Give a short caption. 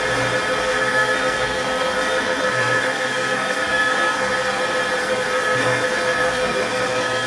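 Dahlih MCV 1020 BA CNC vertical machining centre running a program.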